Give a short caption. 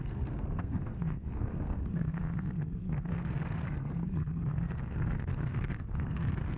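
Steady wind noise on the microphone over the hiss and scrape of ice skate blades gliding and pushing off on clear lake ice, with irregular short scrapes and clicks throughout.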